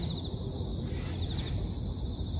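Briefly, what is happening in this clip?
Steady high-pitched chorus of insects calling from the trees.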